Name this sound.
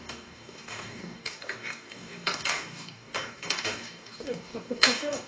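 cutlery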